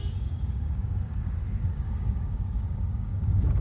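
Steady low rumble of a car driving in city traffic, heard from inside the cabin, with a brief high tone right at the start.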